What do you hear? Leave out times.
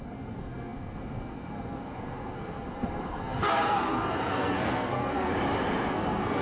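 Railway level-crossing warning bell ringing repeatedly.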